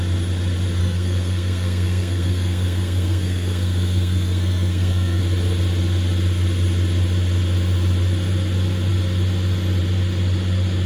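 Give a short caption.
Komatsu PC200 hydraulic excavator's diesel engine running at a steady pitch.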